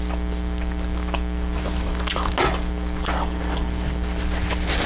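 Soft close-microphone mouth and fork noises, a few faint clicks, over a steady electrical hum, with one louder rush of sound about halfway through.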